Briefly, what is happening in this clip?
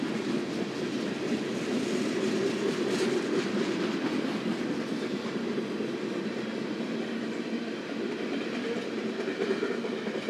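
Freight cars of a BNSF grain train rolling steadily past, with a continuous rumble and clatter of steel wheels on the rails.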